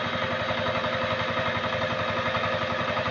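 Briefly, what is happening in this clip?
Single-cylinder diesel engine of a two-wheel hand tractor (power tiller) running with a rapid, even chugging beat as it pulls through paddy mud.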